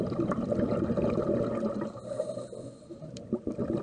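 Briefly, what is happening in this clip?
Scuba diver breathing through a regulator underwater.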